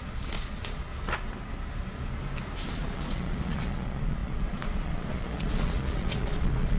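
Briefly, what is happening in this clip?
Pages of a thick softcover book turned by hand: repeated paper rustles and short flicks as each page is lifted and laid over, above a low steady hum.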